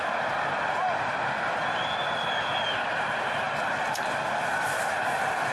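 Steady murmur of a large football stadium crowd, as heard on a TV broadcast, with a faint high tone lasting about a second, two seconds in.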